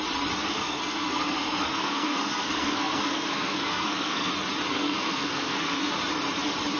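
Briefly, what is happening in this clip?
A vertical bandsaw mill sawing lengthwise through a large timber. It makes a steady machine drone with a low hum and a higher whine, both held at one pitch and at one level throughout.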